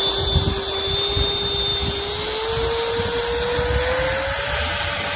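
Freewing T-33 model jet's 80 mm nine-blade electric ducted fan on an 1850 kV motor whining as it throttles up for the takeoff roll, its pitch rising slowly. A low irregular rumble runs underneath.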